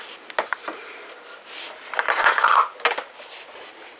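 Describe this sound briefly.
Plastic drill dust-collector cup being handled and pulled apart: a few sharp plastic clicks and knocks.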